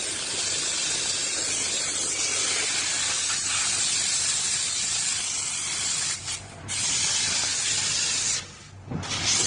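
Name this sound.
steam cleaner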